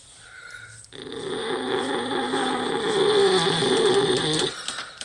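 Domestic cat giving one low, steady growl lasting about three and a half seconds while being stroked. It is the grumpy, defensive growl of a cat that is in pain and does not feel well.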